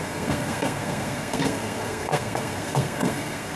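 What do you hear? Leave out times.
Wooden spatula stirring mushrooms in a pan, tapping and knocking lightly against it in about ten faint, irregularly spaced clicks.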